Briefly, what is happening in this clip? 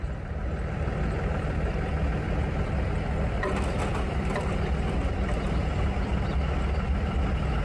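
Diesel freight locomotives running with a steady low engine note, consistent with the train's rear helper locomotives passing.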